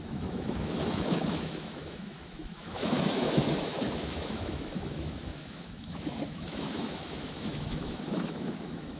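Small sea waves washing against a rocky shore, surging in several times, the largest about two and a half seconds in.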